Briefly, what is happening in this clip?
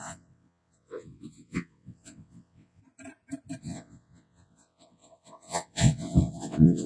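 Steel amplifier case and its circuit boards being handled and taken apart: irregular metallic clinks, knocks and scrapes, with a screwdriver working at the case.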